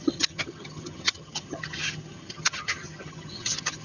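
Small scissors snipping through the leaf stalks of mustard greens: about five sharp clicks, spaced irregularly, with a soft leaf rustle near the middle.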